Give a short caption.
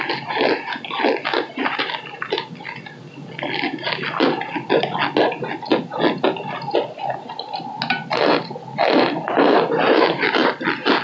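Chewing of a burnt baked cornstarch brick: a quick run of dry, crackly crunches.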